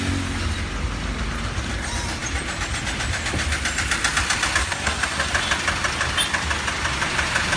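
Motor vehicle engines in slow road traffic: a steady low rumble, joined about two and a half seconds in by a fast, even engine clatter.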